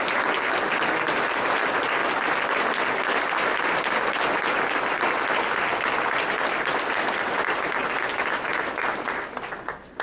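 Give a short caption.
A large audience applauding.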